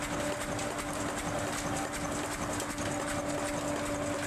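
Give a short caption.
Old Ruston Hornsby horizontal diesel engine running steadily, with a fast, even mechanical clatter from its moving parts and a steady hum.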